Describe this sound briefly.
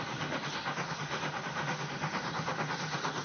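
Steam-hauled passenger train passing close by: the steam locomotive working and the coaches' wheels clicking over the rail joints.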